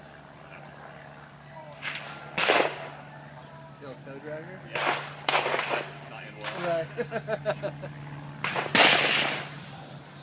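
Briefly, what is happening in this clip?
Gunfire from a shooting range: about a dozen sharp shots at irregular intervals, each with a short echoing tail, some coming in quick pairs.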